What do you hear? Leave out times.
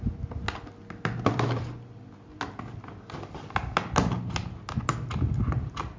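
Scissors cutting into a stiff clear plastic blister pack, with irregular snips and crackles of the plastic as it is cut and handled, and a few dull knocks.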